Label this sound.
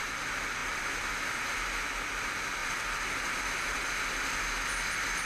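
motorcycle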